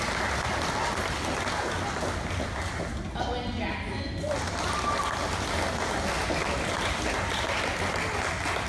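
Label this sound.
applause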